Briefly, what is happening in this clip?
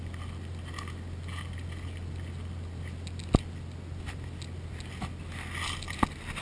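Engine of a Mercedes G320 running at a steady low hum, heard from inside the cabin.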